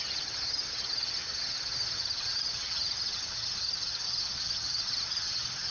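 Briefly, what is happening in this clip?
Insect chorus at dusk.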